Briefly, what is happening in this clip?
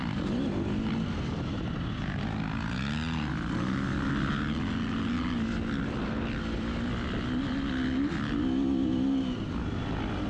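KTM 350 SX-F four-stroke single-cylinder motocross engine revving up and down repeatedly as the rider throttles on and off around the track, with wind rush on the on-board microphone.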